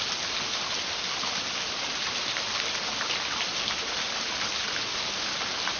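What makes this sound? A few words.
water splashing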